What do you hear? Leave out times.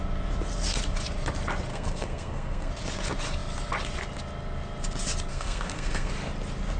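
Pages of a paperback book turned by hand, paper rustling and swishing at each turn, with a few sharp ticks of paper and fingers. A faint steady hum lies underneath.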